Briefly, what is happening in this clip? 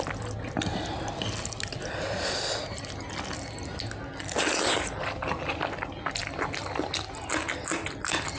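Close-up wet chewing and lip-smacking of someone eating rice mixed with fish curry by hand, with frequent irregular sharp mouth clicks.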